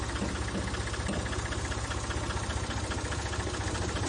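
Massey Ferguson 255 tractor's diesel engine running with a steady, even chug. A few sharp clunks in the first second and a half.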